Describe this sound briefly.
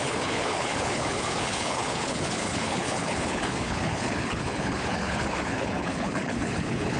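Intermodal freight train hauled by two NR-class diesel-electric locomotives passing.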